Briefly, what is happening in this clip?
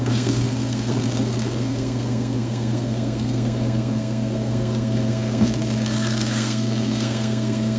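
Grated-potato pancakes sizzling as they fry in a nonstick pan of hot oil, with a slotted spatula scraping and pressing them now and then. A steady low hum runs underneath.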